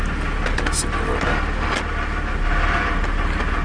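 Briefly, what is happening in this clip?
Car engine idling, heard from inside the cabin as a steady low rumble.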